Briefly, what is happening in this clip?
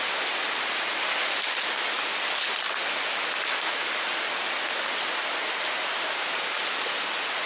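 Steady, even hiss of rainforest ambience, with a few short crackles of footsteps on dry leaf litter.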